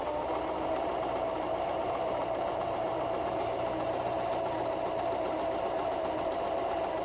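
White 1735 sewing machine running, coming up to speed at the start and then holding a steady, even hum as it sews a reinforced straight stitch on knit fabric.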